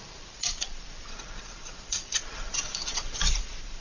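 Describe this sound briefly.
Citadel sprue cutters snipping plastic kit parts off the sprue.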